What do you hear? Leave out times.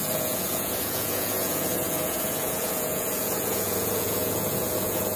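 Rhino Resaw band resaw, driven by an 11 kW electric motor, running steadily while its band blade cuts a wooden cant into 38 x 38 mm timber.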